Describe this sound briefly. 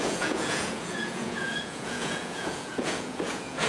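A freight train passing at speed.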